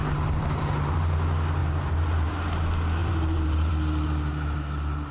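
Classic Porsche 911 Carrera's air-cooled flat-six engine running as the car drives slowly past, a loud, steady low engine note.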